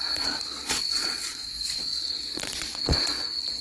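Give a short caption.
A cricket trilling steadily in one high, thin tone.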